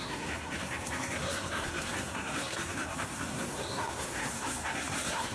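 Dogs panting hard as they run and play, their breaths broken by many short quick ticks that are busiest in the middle.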